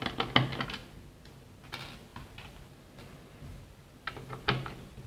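Light, scattered clicks and ticks of a small screwdriver working screws out of a laptop's plastic base panel: a cluster about half a second in and a few more near the end.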